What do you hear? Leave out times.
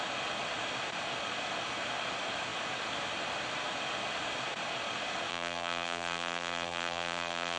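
858D hot air rework station blowing air for solder-paste reflow: a steady, even hiss with a faint steady whine, unchanged throughout.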